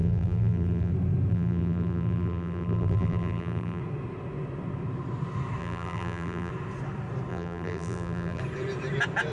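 Car cabin noise while driving at highway speed: a steady low rumble of tyres and engine, heaviest in the first three seconds.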